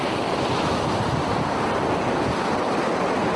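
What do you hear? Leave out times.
Sea surf washing onto a sandy beach.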